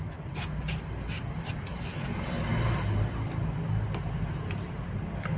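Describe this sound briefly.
Steady low background rumble like road traffic, under scattered light clicks and scrapes of a plastic spoon in a styrofoam food box and of eating.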